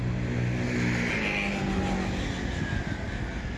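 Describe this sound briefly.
A car engine running steadily.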